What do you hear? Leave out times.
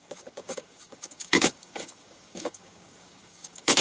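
Handling noises: scattered sharp clicks and knocks of hard plastic, with soft rustling in between, as the handle of a plastic basket is wrapped with a strip of material.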